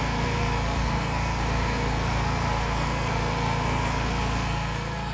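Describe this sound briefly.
A pressure washer's small gasoline engine running steadily.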